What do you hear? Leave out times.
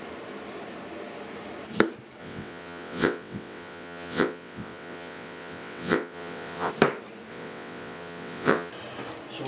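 Kitchen knife cutting food on a cutting board: a dozen or so sharp knocks of the blade against the board at uneven intervals, over a low steady background.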